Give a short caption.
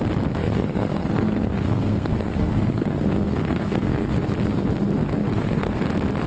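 DJI Phantom 2 quadcopter's motors and propellers humming steadily as it hovers, heard from the camera mounted on the drone, with rotor wash buffeting the microphone.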